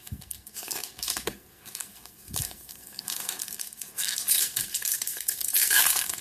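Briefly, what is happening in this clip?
Foil wrappers of 2019 Topps baseball card packs being torn open and crinkled by hand, in irregular bursts.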